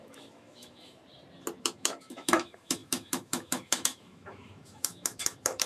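A hammer tapping a small nail into a joint of a thin wooden cage frame: a quick run of sharp taps about four a second, a short pause, then another run near the end.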